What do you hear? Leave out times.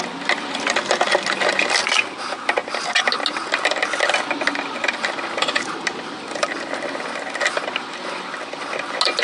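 Irregular small clicks, taps and light scrapes of a screwdriver and wire connectors being handled while wiring a terminal block.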